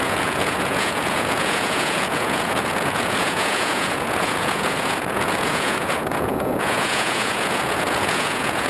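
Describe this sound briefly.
Steady, loud rush of airflow over the microphone of a GoPro riding on an FPV model plane in flight.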